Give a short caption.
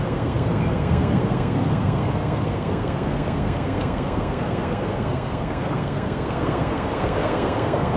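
Steady wash of sea surf, with a scattering of short, high bird calls.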